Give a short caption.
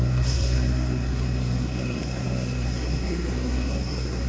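Airport apron bus's engine running with a steady low hum.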